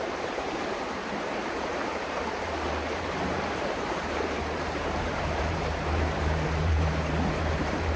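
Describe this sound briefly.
Shallow river babbling, a steady rushing wash of flowing water.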